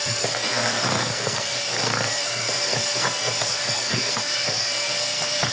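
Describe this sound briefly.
Electric hand mixer running, its beaters whirring through chocolate cake batter in a steel bowl with a steady motor whine.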